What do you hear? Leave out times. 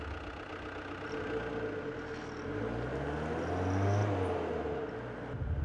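A small van's engine revving as the van pulls away.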